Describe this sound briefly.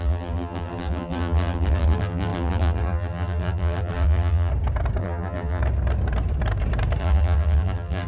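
Supercharged big-block Mopar V8 of an 800 hp drag car running loud and steady while the car rolls slowly, with no big revs.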